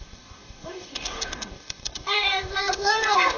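A small child's voice: quiet babble in the first half, then a long held call, rising and falling in pitch, from about two and a half seconds in.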